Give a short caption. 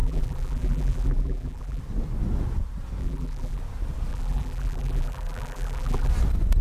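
Wind buffeting the camera microphone: a loud, low rumble that rises and falls in gusts.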